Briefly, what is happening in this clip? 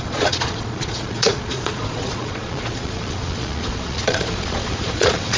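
About six light clicks and taps, scattered and irregular, as paper balls on strings land in and knock against the cut-off plastic water-bottle cups of homemade kendama toys.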